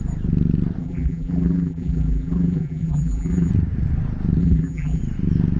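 Domestic cat purring, the low purr swelling and fading about once a second. A few short runs of high chirps sound over it.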